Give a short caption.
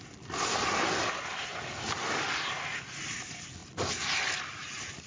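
Sand-and-cement clump being crumbled and squeezed by hand in a basin of water.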